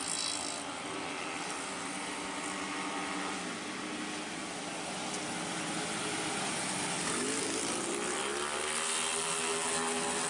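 A pack of 131cc standard automatic scooters racing at full throttle, many engines buzzing together. Their pitch bends up and down from about two-thirds of the way in, as the pack brakes and accelerates through a corner.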